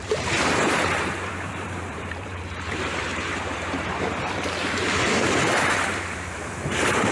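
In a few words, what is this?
sea waves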